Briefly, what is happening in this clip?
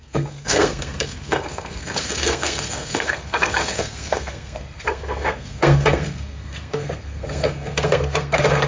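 Hard plastic clicks and knocks as a small white plastic drawer organizer is set down on a desk and its drawers handled.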